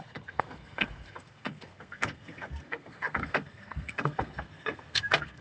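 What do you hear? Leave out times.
Water lapping and sloshing against a small wooden outrigger boat, with irregular small knocks and clicks from fishing line being handled on board.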